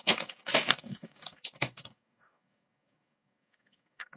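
Trading cards being handled and flipped through by hand: a quick run of crisp clicks and rustles for about two seconds, then a pause, then a few more clicks near the end.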